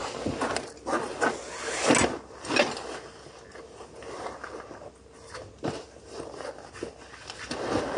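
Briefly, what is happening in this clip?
A fabric rod holdall being handled with rods and reels inside.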